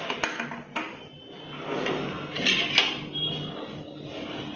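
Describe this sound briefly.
A steel spoon and a plate being handled: scraping and clinking on the plate, with a few sharp knocks.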